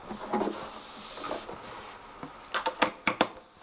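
Handling noise as a guitar cable plug is fitted into the output jack of a nylon-string electroclassical guitar: rustling and knocks, with a quick cluster of sharp clicks about three seconds in.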